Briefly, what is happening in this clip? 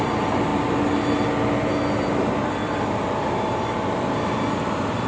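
Komatsu PC78US-6 mini excavator's diesel engine running steadily while the boom and bucket are worked.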